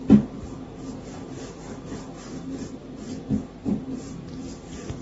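Hands rolling a strip of soft cookie dough back and forth on a wooden table: faint rubbing, with a soft knock about half a second in and two lighter ones near four seconds.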